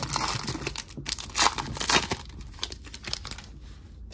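Foil wrapper of a Panini Prizm basketball card pack being torn open and crinkled in the hands, a crackling that is loudest in the first couple of seconds and dies down near the end.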